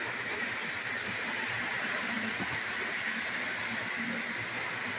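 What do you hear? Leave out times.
Lionel O-gauge toy trains running on the layout: a steady whirring rumble of motors and wheels on three-rail track, with a constant hiss over it.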